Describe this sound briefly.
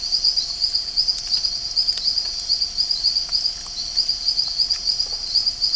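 Steady high-pitched insect chorus, a fast pulsing trill, with a faint steady hum beneath and a few scattered soft clicks.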